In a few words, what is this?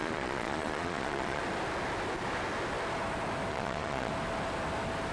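ducted fan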